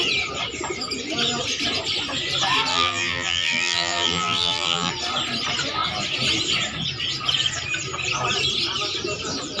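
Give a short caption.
Dense chorus of many caged birds chirping and twittering over one another.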